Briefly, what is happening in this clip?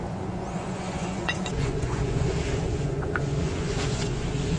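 A few light metallic clinks of steel tools being handled and set down, three separate clinks with a brief ring, over a steady low workshop hum.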